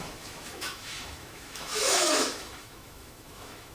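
A person's loud, breathy sigh about halfway through, falling in pitch. Faint movement noise comes before and after it.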